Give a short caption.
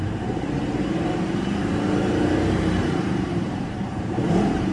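Audi A8 L's 4.2-litre V8 revved while parked, toward a rev limiter set around 4,000 rpm.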